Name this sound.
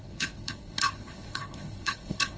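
spoon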